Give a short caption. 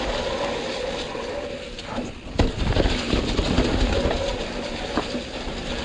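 Mountain bike riding along a dirt trail covered in dry fallen leaves: the tyres rustle and crunch through the leaves, and the bike knocks and rattles over bumps, with wind noise on the microphone.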